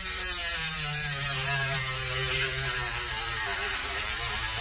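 Small rotary tool with a grinding wheel grinding down protruding copper screw ends on a laptop hinge. The motor whine sags in pitch and recovers as the wheel bears on the metal, over a gritty hiss, and cuts off suddenly about four and a half seconds in.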